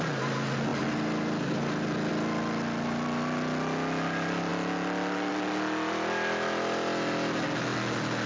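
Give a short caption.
Race car's all-forged roller small-block Chevrolet V8, heard loud from inside the cockpit, pulling hard.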